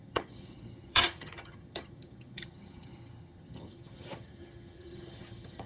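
Pencils knocking on a desk as one is put down and another picked up: about seven sharp clicks, the loudest a little over a second in, with a brief rattle after it.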